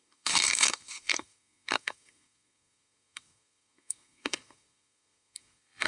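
Handling noise from a hand-held phone and canvas: a brief rustling burst about half a second in and another near the end, with a few scattered sharp clicks and taps between.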